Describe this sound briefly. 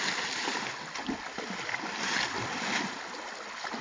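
Horse pawing and stamping in a shallow rocky stream, its hooves striking and throwing water in a run of irregular splashes over the steady rush of the shallow current.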